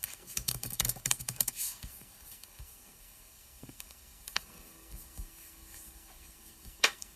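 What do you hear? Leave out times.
Typing on a computer keyboard.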